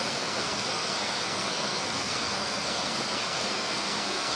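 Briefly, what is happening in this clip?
Steady rushing of flowing stream water, with a few faint high chirps here and there.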